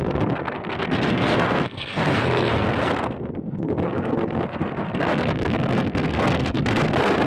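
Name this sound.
wind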